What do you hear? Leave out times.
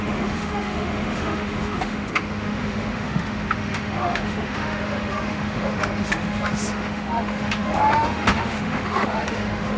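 Airliner cabin at the gate: a steady low hum of the aircraft's systems under a noise bed, with indistinct passenger chatter and a few sharp clicks and knocks.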